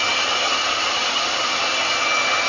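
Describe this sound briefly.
Conair Infinite Spin hot-air brush running: a steady blowing rush of its fan with a thin, high steady whine over it that drops out briefly now and then.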